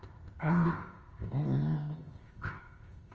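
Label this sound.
dog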